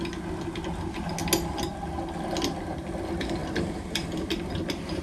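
A hand-cranked ball screw moves a drill press table along its linear rails: a steady mechanical whir with scattered light clicks and ticks. The travel runs even, with no tight spots.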